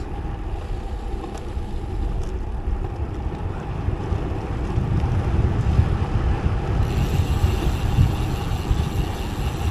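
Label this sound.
wind noise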